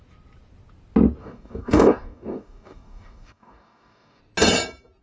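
A few heavy knocks and thunks of billet flex plates being flipped over and set down on a bench: one about a second in, the loudest at two seconds, and a clunk with a brief ring near the end.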